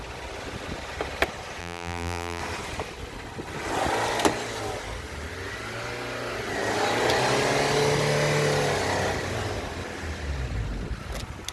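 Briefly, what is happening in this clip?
Tofaş Şahin and Doğan sedans' petrol engines running and revving as the cars push bumper to bumper.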